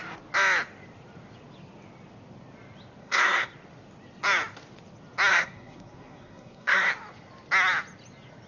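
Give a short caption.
Rook cawing: about twenty short caws in uneven runs, some in quick clusters.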